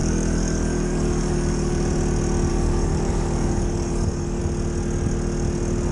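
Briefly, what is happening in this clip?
ATV engine running at a steady cruising speed.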